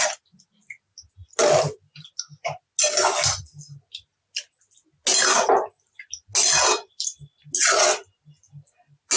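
A spatula scraping and stirring through raw chicken in thick, wet masala in a large metal pan. There are about six separate scraping strokes with short pauses between them.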